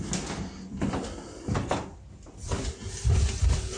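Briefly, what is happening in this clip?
Footsteps going down a flight of stairs, mixed with the knocks of a door being handled.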